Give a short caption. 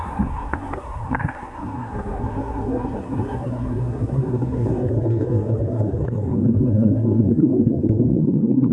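Underwater sound in a large fish tank: a steady low hum with water rushing and bubbling.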